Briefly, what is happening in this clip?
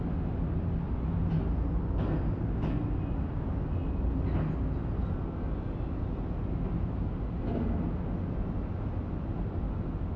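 Steady low rumble of motor vehicles.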